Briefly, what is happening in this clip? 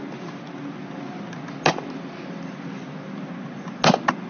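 Computer mouse clicking: two single clicks.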